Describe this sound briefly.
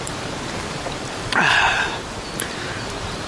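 Steady rain hiss with scattered sharp clicks and crackles.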